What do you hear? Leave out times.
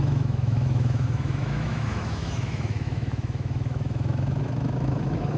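Small motorcycle engine running under way, heard from the rider's seat.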